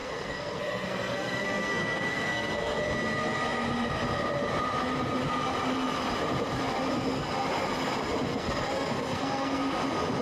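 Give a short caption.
A train going past on the tracks: rumble and clatter of wheels on rails with several steady whining tones.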